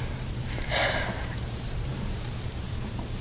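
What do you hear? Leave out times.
A person breathing out audibly in a few sighs.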